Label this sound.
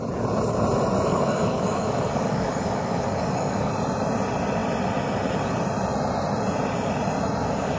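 blowtorch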